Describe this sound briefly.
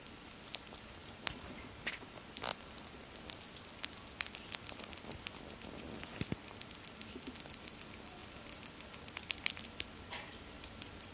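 Pet hedgehog eating soft baby food: faint, rapid wet clicks of its mouth chewing and smacking, with a few louder clicks among them.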